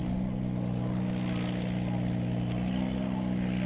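Farmall Super M's four-cylinder engine pulling hard at a steady pitch as it drags a weight-transfer sled at a slow crawl.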